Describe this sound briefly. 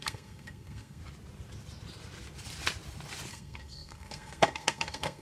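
Plastic Blu-ray case being handled and opened: scattered clicks and rustling.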